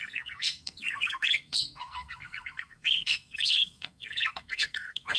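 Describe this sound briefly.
Pet budgerigars chirping and warbling in a quick, busy run of sharp high chirps and clicks with short gaps.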